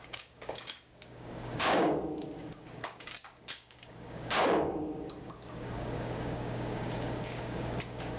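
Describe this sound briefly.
Glock 34 pistol worked through a dry reload drill.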